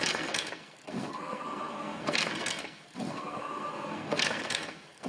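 Whirring of a remote-controlled roller shutter, in three pulses about two seconds apart, each ending in a brief dip to quiet.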